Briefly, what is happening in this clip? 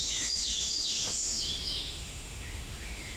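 Songbirds singing in a spring forest.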